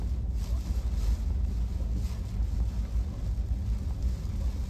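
Ford F-150 pickup driving slowly, heard from inside the cab as a loud, steady low rumble of engine and road noise.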